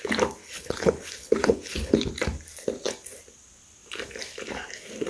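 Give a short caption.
An English cream golden retriever licking and grooming its paw.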